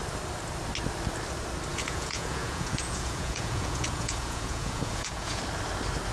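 Pressure flaking a broken stone arrowhead with an antler tine against a leather pad: about ten sharp, irregularly spaced clicks as small flakes pop off the edge of the point, the loudest one about four and a half seconds in. This is the stage of thinning and reshaping the base of the point.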